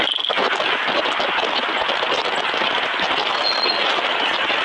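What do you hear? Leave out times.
Steady road and wind noise heard from a moving vehicle.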